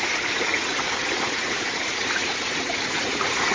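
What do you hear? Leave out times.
Steady rush and splash of water in a shallow concrete tank crowded with desi magur catfish: a pipe pouring water in and the fish churning the surface as feed is scattered among them. A few slightly louder splashes stand out.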